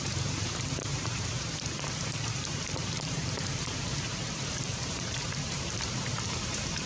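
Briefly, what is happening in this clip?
Steady rain falling on forest leaves, a constant hiss with many small sharp drop hits, over a low background murmur.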